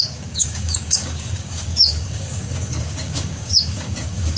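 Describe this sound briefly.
Caged male copper-throated sunbird (kolibri ninja) singing.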